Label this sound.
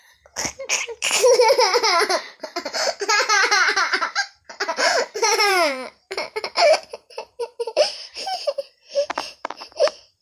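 child laughing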